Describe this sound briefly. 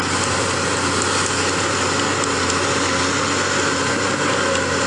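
Pindad Excava 200 crawler excavator's diesel engine running steadily under working load as the arm lifts a bucket of soil and the upper body swings, with a constant low hum.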